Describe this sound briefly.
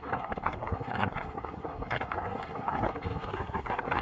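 Wind buffeting the microphone in a rough, gusting rumble.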